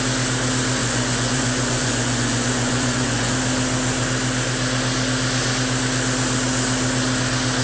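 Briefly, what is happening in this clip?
Airbrush compressor running with a steady, even hum, under the hiss of air from the airbrush as it sprays paint onto a T-shirt.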